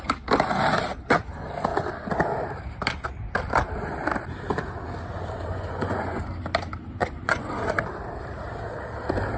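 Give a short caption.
Skateboard wheels rolling on concrete, broken by sharp clacks as the board is popped and lands.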